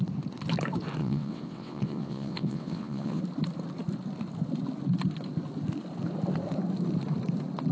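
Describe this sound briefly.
Muffled water noise heard with the microphone under the surface.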